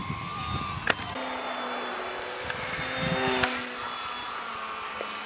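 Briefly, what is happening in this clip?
Brushless electric motor and propeller of a foam RC plane whining in flight, its pitch wavering slightly, over a low rumbling noise.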